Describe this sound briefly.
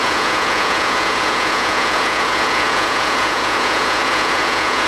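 DD16 diesel-hydraulic locomotive's diesel engine running at a steady idle.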